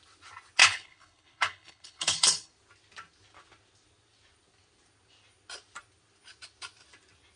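A kitchen knife and then a hand vegetable peeler scraping and cutting the rind of a breadfruit. A few sharp strokes come in the first three seconds, and lighter scattered clicks follow near the end.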